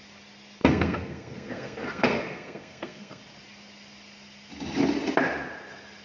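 Knocks and bangs of a metal sliver can being handled under a draw frame's coiler: a loud knock about half a second in, another shortly after, a few light clicks, a cluster of knocks around four and a half seconds in and a heavy thud near the end. A faint steady hum is heard before the first knock.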